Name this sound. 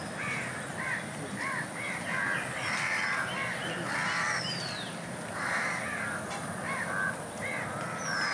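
crow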